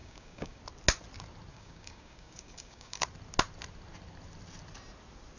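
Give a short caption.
A nylon knife sheath being handled, with scattered light clicks and rustles from its fabric and snap fasteners.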